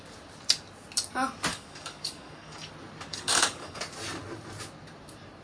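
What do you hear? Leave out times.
A child handling and eating bread: scattered light clicks and rustles of food and fingers.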